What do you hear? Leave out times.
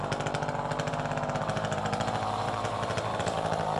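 Echo CS-303T two-stroke chainsaw running.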